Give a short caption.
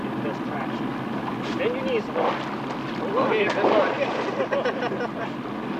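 Men's voices calling out over wind on the microphone and river water, with a few knocks.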